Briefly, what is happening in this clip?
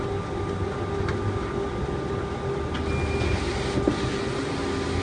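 Konica Minolta bizhub C754 multifunction printer running as it starts printing a banner fed through the bypass tray: a steady hum with a constant tone, and a few faint clicks.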